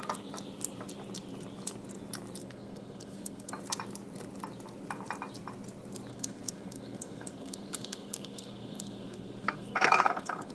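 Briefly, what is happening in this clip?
Five-and-a-half-week-old kitten eating soft food off a plate: irregular small wet smacking and clicking of chewing and licking.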